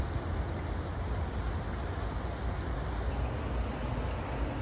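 Heavy rain pouring down in a steady hiss, with a low rumble underneath.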